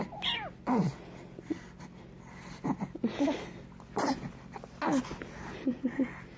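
A two-month-old baby cooing and squealing in short high-pitched bursts that rise and fall in pitch, with a few breathy sounds between them.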